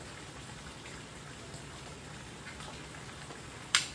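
Steady watery hiss, with a single brief sharp high-pitched swish-click about four seconds in as a spinning rod and reel are handled.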